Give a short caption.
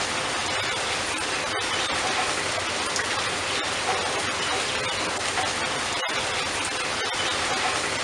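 Steady rain falling, a dense, even patter of drops.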